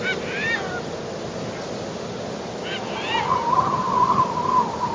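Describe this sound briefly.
Outdoor ambience between songs: a few short bird calls.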